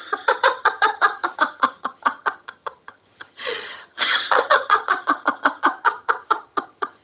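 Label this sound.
laughter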